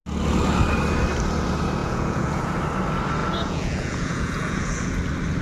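Motor vehicle running with steady engine and road rumble, broken off for a moment just after the start, with a faint falling whine about three seconds in.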